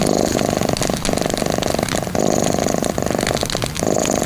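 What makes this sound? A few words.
cat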